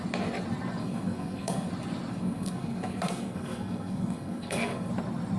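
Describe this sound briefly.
Scrambled egg mixture bubbling in a nonstick pan with no oil.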